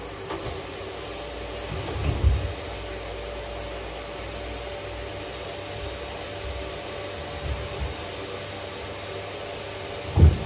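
Red canister vacuum cleaner running steadily, with a few dull thumps, the loudest near the end.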